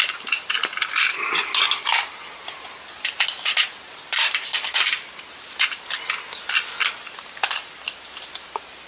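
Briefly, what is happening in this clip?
Irregular plastic clicks, scrapes and rattles as a grip support is pushed onto a plastic Beyblade launcher and twisted until it locks in place.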